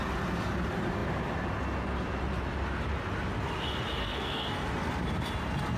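Steady road traffic noise from cars and trucks passing on a busy road, with a brief high steady tone a little over halfway through.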